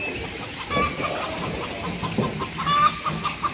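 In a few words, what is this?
chicken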